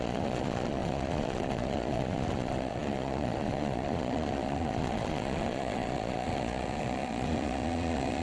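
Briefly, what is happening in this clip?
Scooter engine running under way with heavy wind noise on the onboard microphone.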